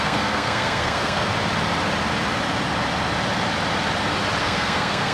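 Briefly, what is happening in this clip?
Tub hay grinder running under load, grinding a round bale of hay, with a tractor engine running alongside.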